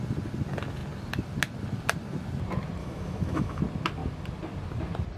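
Sharp small clicks and taps from a circuit board and metal tweezers being handled on a wooden desk, about half a dozen spaced irregularly, over a low steady background rumble.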